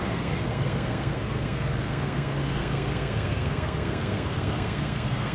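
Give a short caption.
Steady road-traffic noise: a low engine hum under a noisy wash.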